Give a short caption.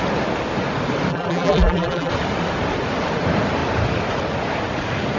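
Sea waves washing and splashing against rocky limestone cliffs, with wind buffeting the microphone and a couple of stronger low rumbles.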